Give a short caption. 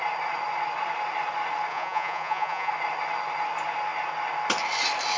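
HO-scale model coal train rolling slowly under an operating model coal loader: a steady hum and hiss.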